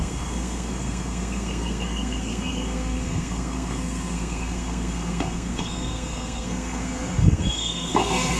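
Caterpillar hydraulic excavator's diesel engine running steadily while the arm works. Shortly before the end there is a louder knock as the bucket digs into wet mud, followed by high squeals.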